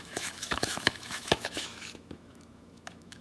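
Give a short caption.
A metal spoon stirring a wet slime mixture in a thin plastic bowl: busy scraping and crinkling with many sharp clicks of spoon against plastic.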